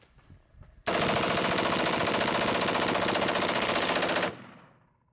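Rifle firing a long, very rapid and even string of shots at pumpkin targets, sped up in fast-forward. The shots start abruptly about half a second in, run for about three and a half seconds and then fade out.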